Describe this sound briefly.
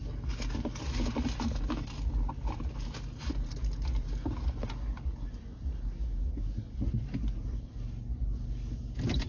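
Low steady hum of a car idling, heard from inside the cabin.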